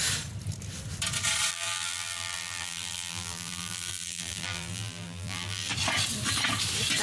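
Whole cumin, coriander and fennel seeds poured into a large, dry, hot metal kadai, with a dense rush of noise as they land, then a flat metal spatula scraping and stirring them against the pan with sharp clicks.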